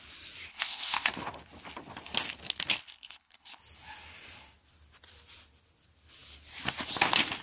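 Paper pages of a spiral-bound notebook being turned and handled, rustling and crinkling in a few bursts, the longest and loudest near the end.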